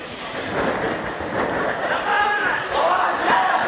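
Several young men shouting and whooping in an echoing gym hall, the calls growing louder in the second half.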